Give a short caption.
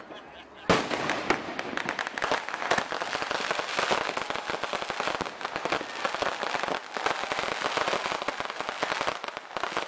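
Aerial fireworks going off.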